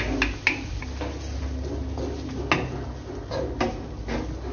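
Wooden spoon knocking and scraping against a glass bowl and a frying pan as tomato paste is scraped into the pan, then stirred through sliced peppers and onions: irregular light clicks and knocks, a cluster at the start and another around the middle.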